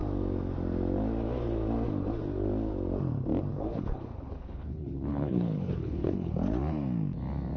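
Dirt bike engine running and revving, its pitch steady at first, then rising and falling repeatedly over the last few seconds.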